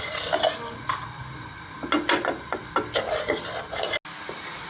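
Wooden spatula stirring sugar into water in a metal pot, scraping the bottom and knocking against the sides, with several sharp knocks between about two and three and a half seconds in. After a sudden break about four seconds in, a low steady hiss.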